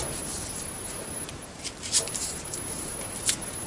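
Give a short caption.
Folded paper modules of a 3D origami figure being handled and pushed into place: soft paper rustling, with a few crisp clicks as pieces slot in.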